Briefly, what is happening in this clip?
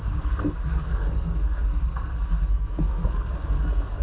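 Steady low rumble of wind on the microphone over water rushing along a sailboat's hull as it sails.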